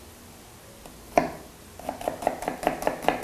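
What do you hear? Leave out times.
Kitchen knife chopping onion on a cutting board.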